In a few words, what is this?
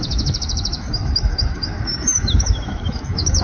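steam locomotive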